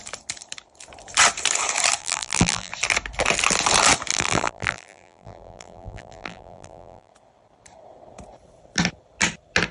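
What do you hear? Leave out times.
Plastic and foil sweet wrappers crinkling and tearing as they are opened, in long bursts.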